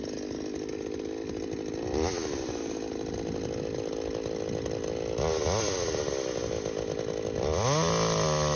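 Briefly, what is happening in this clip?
Freshly rebuilt Husqvarna 162 SE two-stroke chainsaw making test cuts. It idles with a couple of short throttle blips.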